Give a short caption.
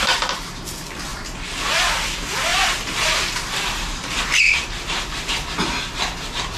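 Wet string mop scrubbing back and forth over interlocking foam floor mats, a steady run of rubbing strokes.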